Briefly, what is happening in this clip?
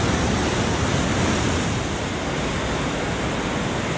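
Whitewater of the glacier-fed Glomåga river rushing through a narrow marble gorge.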